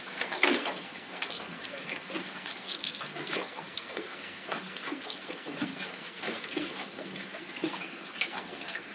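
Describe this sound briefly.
Water slapping and splashing irregularly against a boat's hull, many small sharp slaps at uneven intervals.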